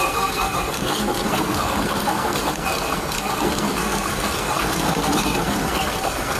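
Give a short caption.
Vintage steam road rollers driving past one after another, their steam engines and heavy iron rolls making a steady, loud mechanical running and rumbling.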